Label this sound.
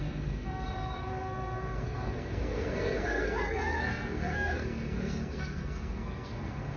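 locomotive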